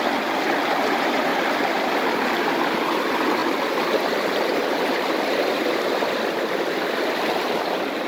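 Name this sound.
stream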